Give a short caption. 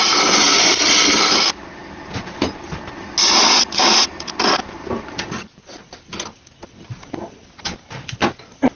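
Turning tool cutting into a spinning catalpa wood blank on a lathe, a rough scraping hiss.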